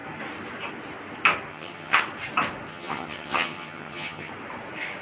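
A handful of short, sharp clinks and knocks of metal dishes being handled and set down on a table.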